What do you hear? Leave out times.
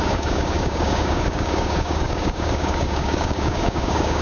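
The piston engine of a Spirit of St. Louis replica monoplane running steadily, heard from inside the cabin, with a deep, even rumble.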